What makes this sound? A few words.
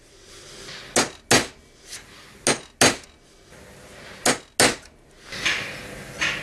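centre punch, pillar drill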